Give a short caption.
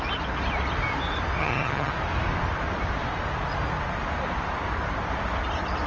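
Cessna CitationJet CJ1's twin Williams FJ44 turbofans running at taxi power in the distance, a steady hissing rumble.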